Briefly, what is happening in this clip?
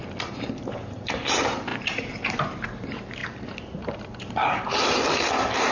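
A person loudly slurping noodles out of spicy broth.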